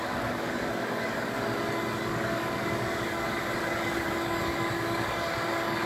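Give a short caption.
Mobile boat travel lift running as it carries a yacht in its slings: a steady engine hum with a held hydraulic whine.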